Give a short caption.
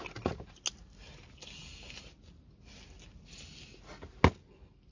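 A person eating pepperoni pizza close to the microphone: chewing and mouth noises with scattered sharp clicks and knocks.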